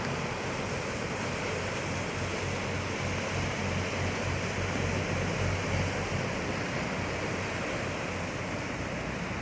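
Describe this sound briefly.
Steady wind rushing and buffeting on the microphone, a continuous rumbling hiss.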